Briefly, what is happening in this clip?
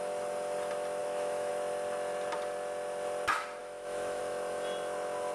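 A steady mechanical hum with several fixed pitches runs throughout.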